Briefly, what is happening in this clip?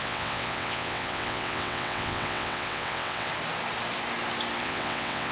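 Heavy rain pouring steadily onto wet pavement and parked cars, an even hiss, with a faint steady low hum underneath.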